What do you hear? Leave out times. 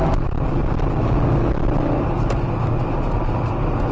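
Car engine and tyre noise heard from inside the cabin while driving fast; the engine note climbs slowly and drops back a couple of times.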